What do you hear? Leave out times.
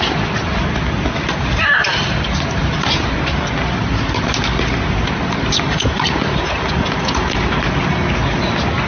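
Tennis balls struck with rackets and bouncing on a hard court.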